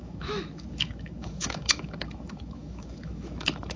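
Close-up mouth sounds of eating candy held to the lips: scattered sharp clicks of biting and crunching, with a short slurp just under half a second in.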